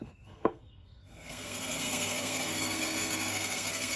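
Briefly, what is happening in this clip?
A forged steel knife blade is sanded with abrasive, a steady rubbing over a low machine hum.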